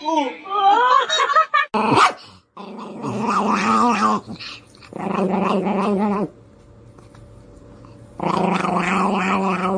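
A small chihuahua growling in three drawn-out, wavering bouts.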